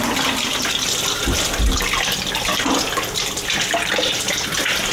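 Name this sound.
water tap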